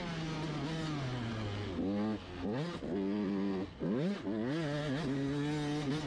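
Husqvarna TC 85's 85 cc single-cylinder two-stroke engine under riding load. The revs fall off at first, then it is revved hard with quick rises about one and a half, two and a half and three and a half seconds in, each broken by a short drop as the throttle closes or a gear changes, and it settles into a steadier pull near the end.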